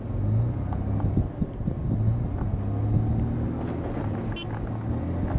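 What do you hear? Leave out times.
Four-wheel-drive vehicle's engine running and revving as it drives over soft sand dunes, heard from inside the cabin. The engine note rises and falls.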